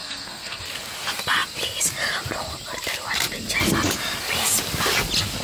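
Hushed human whispering in short breathy bursts, starting about a second in and growing louder toward the end.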